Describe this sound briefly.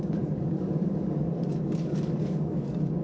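Airbus A320 jet engines running at low taxi power, heard from inside the cabin over the wing as a steady low rumble and hum.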